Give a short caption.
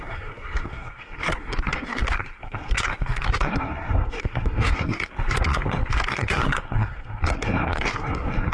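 Wind buffeting and a rapid string of knocks, thuds and scrapes on a body-worn camera as a person tumbles down a snowy, rocky slope.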